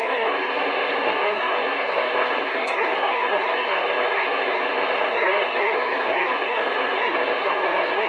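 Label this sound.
radio static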